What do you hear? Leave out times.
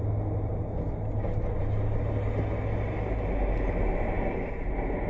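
Steady road and engine rumble of a car driving at speed on a highway, heard from inside the car's cabin.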